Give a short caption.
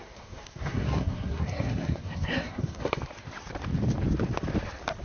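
Horse moving on grass close to the microphone.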